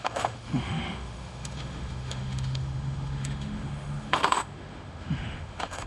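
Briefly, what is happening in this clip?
Steel sockets clinking against each other as they are handled in gloved hands: a scattered series of sharp metallic clinks, some ringing briefly.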